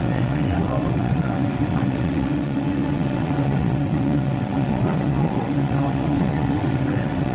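JNR-era express-type electric train running, heard from inside the car: a steady hum from the motors and gearing over the rumble of wheels on rail.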